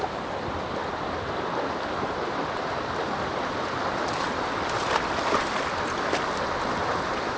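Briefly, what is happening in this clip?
Rushing mountain creek: a steady noise of running water.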